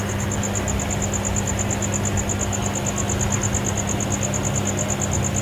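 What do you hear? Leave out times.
An insect trilling steadily, a high-pitched and rapidly pulsed trill, over a steady low hum.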